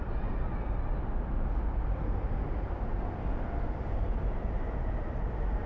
kyu shiba-rikyu gardens, tokyo - gardens sonority
Tokyo, Japan